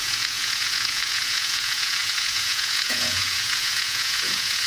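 Cauliflower, potato and green peas frying in spiced oil in a kadai, sizzling with a steady hiss.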